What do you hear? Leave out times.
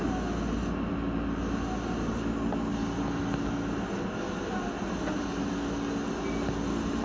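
Electric commuter train heard from the driver's cab, running slowly with a steady low rumble and hum and a few faint clicks.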